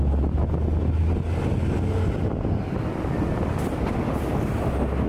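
Street traffic on a rain-wet road: vehicles passing with engines running and tyres on wet asphalt, over a deep rumble that fades out about halfway through and returns near the end.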